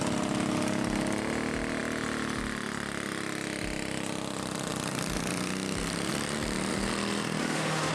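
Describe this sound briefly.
Off-road go-kart's Predator 212 single-cylinder engine running as the kart drives, its pitch rising and falling with the throttle.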